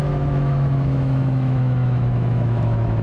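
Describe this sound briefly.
2019 Yamaha MT-09's three-cylinder engine running through an Akrapovic carbon full-system exhaust with no dB killer, heard from the rider's seat.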